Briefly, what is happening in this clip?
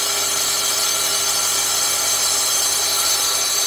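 Large 230 mm angle grinder with a diamond blade starting up with a rising whine and running steadily while it cuts lengthwise through a natural-stone window sill, with a dense gritty hiss from the cut.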